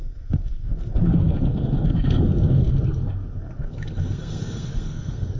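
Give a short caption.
Scuba diver breathing through an open-circuit regulator, heard at the mask.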